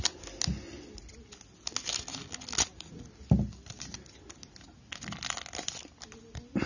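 Foil wrapper of a hockey trading-card pack being torn open and crinkled in hand, in several short bursts of ripping and rustling, with a dull bump about three and a half seconds in.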